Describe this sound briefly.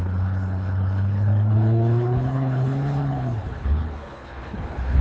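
Honda Ridgeline pickup's V6 engine revving as it drives along a muddy trail, its pitch rising and falling with the throttle.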